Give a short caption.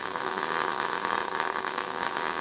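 MIG welding arc running steadily on .035 wire under 75/25 shielding gas, a continuous hiss and crackle. The machine is set low, near 17 volts with the wire feed run down, so the weld is running too cold and risks lack of fusion.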